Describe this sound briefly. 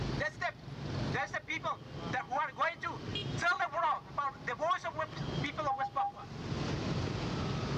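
A man speaking loudly through a handheld megaphone, his voice harsh and distorted, in long phrases broken by short pauses, with street traffic in the background.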